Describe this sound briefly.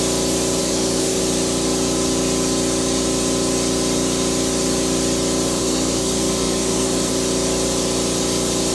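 Electric pest-control sprayer running steadily: a constant motor hum with an even hiss of spray from the wand.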